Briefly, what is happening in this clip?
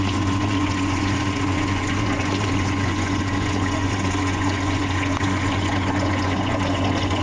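Water jetting out of a small hole near the bottom of a container and splashing steadily as the tank drains, with a steady hum underneath.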